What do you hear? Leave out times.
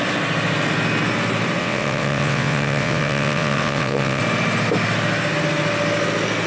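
Sailboat's inboard engine running steadily, heard from inside the cabin as a low, even hum.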